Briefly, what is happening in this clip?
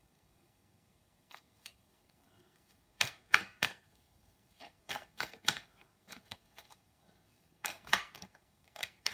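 Tarot cards being handled on a table: scattered crisp clicks and snaps of card stock, coming irregularly and often in quick clusters of two or three, as a card is laid down and the next ones are drawn from the deck.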